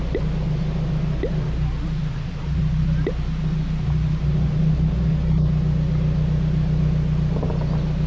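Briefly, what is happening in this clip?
Alfa Romeo 4C's turbocharged four-cylinder with Akrapovic exhaust running at low revs as the car creeps through a shallow ford, a steady low drone.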